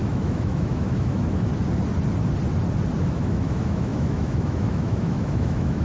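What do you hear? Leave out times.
Steady, deep rushing noise of a sleep white-noise track, heavy in the bass with only a little hiss on top, unchanging and even.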